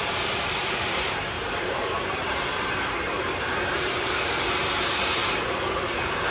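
Handheld blow dryer running steadily, a continuous rush of air; its hiss gets slightly brighter and duller a couple of times.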